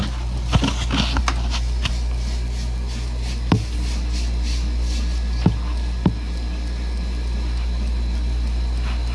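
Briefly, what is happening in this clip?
Steady low hum of turtle-tank equipment.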